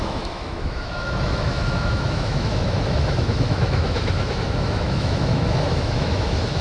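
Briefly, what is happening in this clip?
Freight train of empty container flat wagons rolling past close by: a steady rumble of wheels on rail with clickety-clack over the rail joints.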